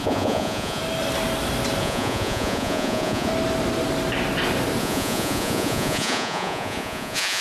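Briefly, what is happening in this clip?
Workshop noise.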